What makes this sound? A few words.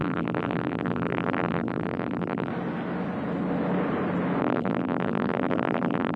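aircraft engine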